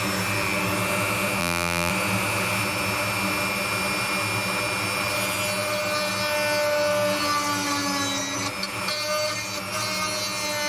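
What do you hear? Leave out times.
Dremel 3000 rotary tool running continuously with a high motor whine as its bit grinds burnt fiberglass out of a circuit board; the whine wavers and dips in pitch as the bit is pressed into the work.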